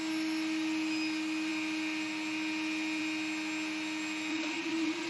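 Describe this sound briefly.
Handheld rotary tool running steadily at high speed with a lock pin spinning in its collet as wafers are cut from it.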